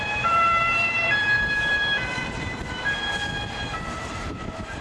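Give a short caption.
Dutch ambulance siren on an emergency run, sounding steady tones that switch back and forth between pitches.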